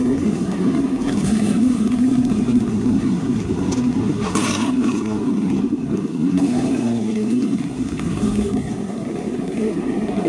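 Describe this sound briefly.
2017 Corvette C7 Stingray's 6.2-litre LT1 V8 running through a newly installed AWE aftermarket exhaust: a steady deep rumble as the car pulls slowly away.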